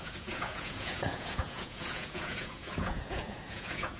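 Battery-powered cat toy running: its wand sweeps round under the fabric cover with a steady scratchy rustle and a few soft knocks, then cuts off suddenly at the end.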